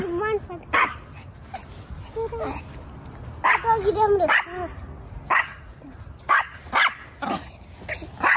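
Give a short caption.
Small dog barking in short, sharp, high yaps, over and over in quick runs.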